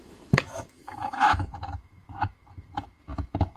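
Small handling noises as a miniature shelf panel is fitted into a diorama store model: a sharp click, a brief scraping rub, then several light taps.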